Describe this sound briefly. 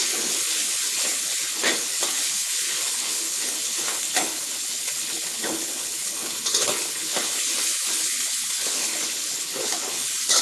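Pork belly sizzling steadily in its rendered fat in a wok over low heat, while a metal spatula scrapes the pieces around the pan.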